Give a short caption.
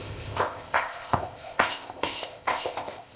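A large knife knocking and scraping against a whole Indian salmon (fourfinger threadfin) on a wooden chopping board.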